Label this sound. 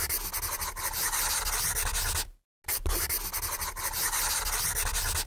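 marker pen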